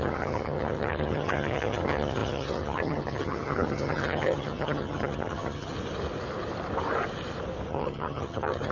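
Wind rushing over the microphone while riding a Onewheel fast along a dirt trail, mixed with the board's tyre rolling over packed dirt and grit, with irregular small crackles and knocks from bumps.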